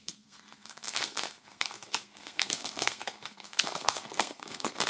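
Clear plastic foil sleeve crinkling as it is handled and pulled open around a paper sheet of temporary tattoos. There are many quick crackles, starting about a second in and getting louder toward the end.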